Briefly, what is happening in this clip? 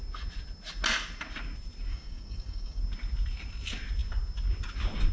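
A few sharp clicks and knocks as an AR-15 rifle is handled and moved about.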